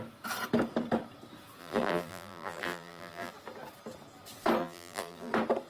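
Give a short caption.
Pine boards being handled and set down on a wooden workbench: a string of irregular sharp wooden knocks and clatters, about a dozen.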